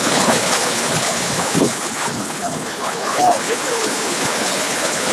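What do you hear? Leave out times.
Shallow surf washing around people's legs.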